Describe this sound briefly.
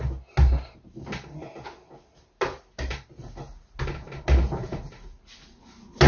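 Sourdough bread dough kneaded by hand on a countertop: scattered soft thumps and rustles.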